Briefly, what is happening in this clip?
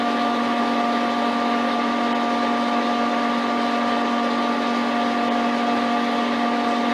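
Metal-turning lathe running steadily, with an even, unchanging hum of several held tones.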